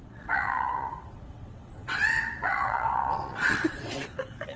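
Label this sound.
dog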